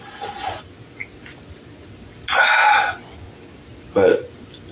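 A man sips coffee from a mug with a faint slurp about half a second in, then gives a short breathy vocal sound, like a hiccup or an exhale, near the middle. A brief knock follows as the mug is set down on the table.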